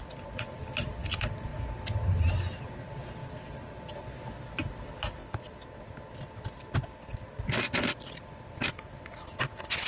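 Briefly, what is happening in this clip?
Plastic inner frame of a Xiaomi Redmi 9A/9C being fitted over the phone's board and battery and pressed down by hand: scattered sharp clicks and taps.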